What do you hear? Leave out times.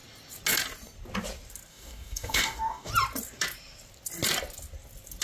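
Irregular sharp knocks and clatter of hard objects.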